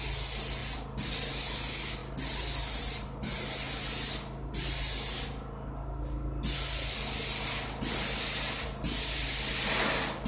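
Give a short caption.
Airless paint spray gun spraying a wall in repeated strokes.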